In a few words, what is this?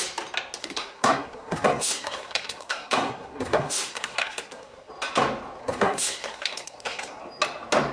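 punch press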